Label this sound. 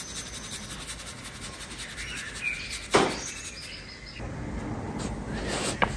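room tone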